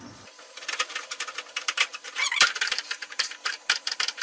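Slotted spatula scraping and clacking against a non-stick frying pan as it mixes raw egg into a sticky date paste: quick, irregular strokes, several a second, with one sharper click partway through.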